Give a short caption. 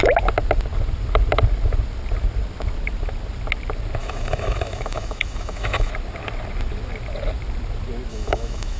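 Muffled underwater sound picked up by a submerged camera.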